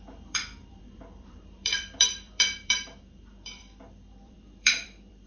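Metal spoon clinking against a ceramic dinner plate while scooping rice: about seven sharp clinks, each with a brief ring. Four come in a quick cluster around the middle, and a louder single clink comes about five seconds in.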